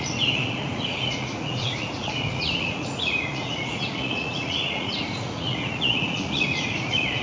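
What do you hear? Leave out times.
Small birds twittering continuously: many short, high chirps overlapping with no break, over a faint low rumble.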